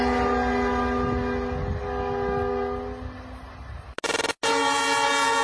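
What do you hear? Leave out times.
Diesel locomotive horn sounding a long blast of several notes over the low rumble of a passing train.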